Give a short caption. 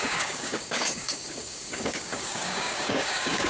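Handheld electric heat gun running steadily on its low setting, an even airy hiss with a thin high whine, as it heats polyethylene tubing.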